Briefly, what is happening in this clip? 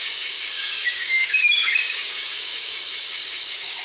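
Tropical rainforest ambience: a steady, high insect chorus.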